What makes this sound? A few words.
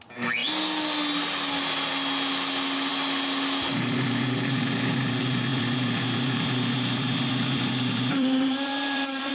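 router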